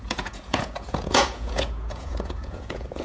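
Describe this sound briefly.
Plastic parts of a Dyson cordless vacuum's motorised brush head being handled and pressed together: a series of light plastic clicks and taps.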